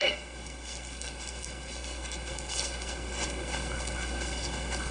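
A single sharp knock of a wooden spoon against a glass dish, then faint soft patting and rustling as floured fingers press ground-meat filling onto a perilla leaf.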